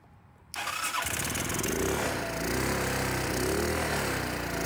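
Honda 250 four-wheeler engine catching about half a second in, after WD-40 has been sprayed into its intake, then running loudly with its speed rising and falling twice. The crankcase holds dish soap in place of engine oil, and the engine is smoking.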